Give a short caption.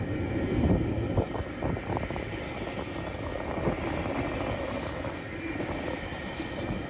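Loaded freight wagons, coal hoppers giving way to container flat wagons, rolling past close by: a steady rumble and clatter of steel wheels on the rails.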